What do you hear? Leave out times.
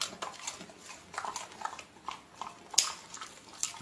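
Golden retrievers' mouth sounds: a steady run of short wet clicks and smacks from licking and nibbling, with a few sharper, louder snaps.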